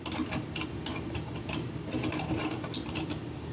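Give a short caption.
Hard plastic marble-run pieces clicking and rattling as they are pressed and fitted together by hand: the green spiral insert of a GraviTrax Helix being worked into its white frame.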